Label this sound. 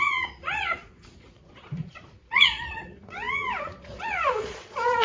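puppy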